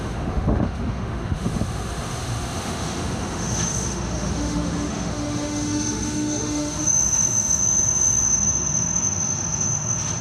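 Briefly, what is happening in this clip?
NJ Transit multilevel commuter train pulling into a station.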